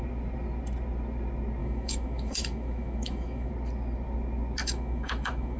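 Light, scattered clicks and taps of a small screwdriver and a sewing needle against the metal needle bar and needle clamp of a multi-needle embroidery machine during a needle change. There are about seven in all, the sharpest about two seconds in, over a low steady hum.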